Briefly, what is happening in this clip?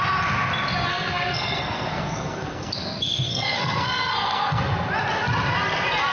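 A basketball bouncing on a hardwood court during live play, with players' voices calling out, echoing in a large sports hall.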